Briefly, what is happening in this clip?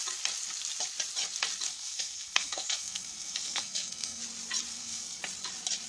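Sliced onions and green chillies sizzling in hot oil in an unglazed clay pot, with a metal spoon scraping and clicking against the pot as they are stirred.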